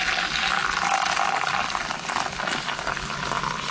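Hot water being poured into a mug to make instant coffee: a trickling splash that tails off about two seconds in, with small clicks.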